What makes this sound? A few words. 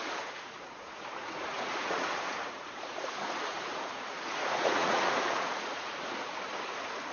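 sea waves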